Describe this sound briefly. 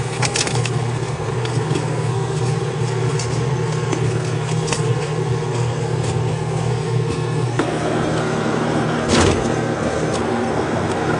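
A steady low mechanical hum with scattered clicks and light scrapes of hand tools.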